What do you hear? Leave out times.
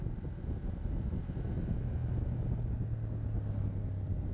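Ducati Monster 1200's L-twin engine running steadily under way.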